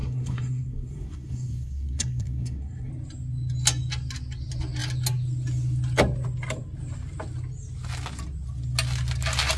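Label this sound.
brake hardware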